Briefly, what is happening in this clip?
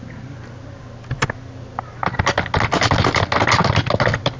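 Typing on a computer keyboard.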